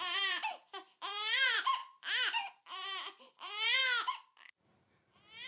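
Newborn baby crying in a run of short wails, each rising and falling in pitch. After a brief pause there is one fainter cry near the end.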